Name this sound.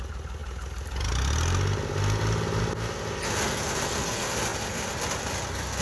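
tractor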